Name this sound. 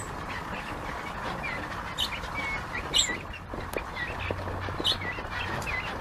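bird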